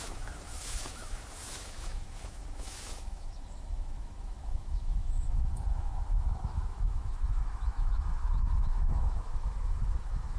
Grass Lake Sanctuary - Field Sounds
These are the sounds youll hear in this field, surrounding by growing green things.
Manchester, Michigan USA